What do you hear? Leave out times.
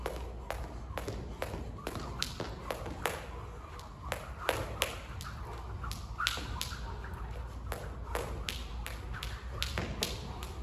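Jump rope skipping.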